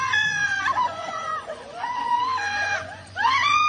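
A woman screaming and wailing in fright: a string of long, high-pitched cries, the last one rising and the loudest near the end.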